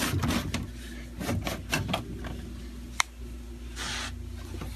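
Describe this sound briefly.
Rustling and rubbing over a steady low hum.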